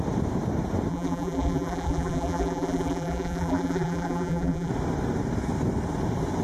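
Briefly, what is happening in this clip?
Heavy machinery engine running steadily.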